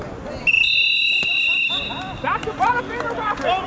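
A sports whistle blown in one long, steady blast of about two seconds, starting about half a second in, with a piercing two-pitched tone. Shouting voices follow near the end.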